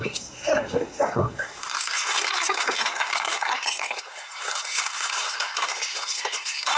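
A brief voice, then, about one and a half seconds in, a time-lapse's sped-up work sound of shed roof framing: a dense, rapid patter of high clicks and clinks with no low end.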